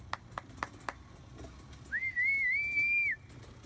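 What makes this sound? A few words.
whistle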